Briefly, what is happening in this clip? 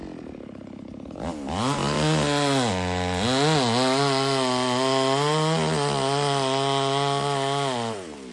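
Chainsaw engine at full throttle, cutting a tree trunk, its note wavering under load.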